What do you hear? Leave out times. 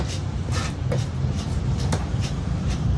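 A heavy cleaver chopping fish into pieces on a thick wooden block.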